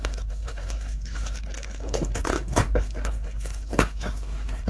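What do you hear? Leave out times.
Plastic wrapping being torn and crinkled off a cardboard box, with scattered clicks and taps as the box is handled.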